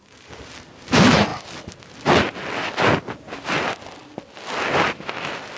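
About five soft rustling swishes, roughly one a second, the first two loudest, from small plastic dollhouse furniture being handled and moved across a fabric bedsheet.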